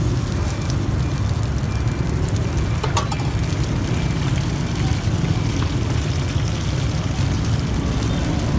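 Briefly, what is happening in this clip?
Street-food frying: bột chiên (rice-flour cake) and egg sizzling in oil on a cart's pan, a steady sizzle over low traffic hum.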